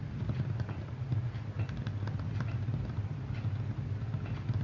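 Lightning L Drago Beyblade with a 100 Hole Flat tip spinning in a plastic stadium: a faint steady low hum with light, irregular ticking.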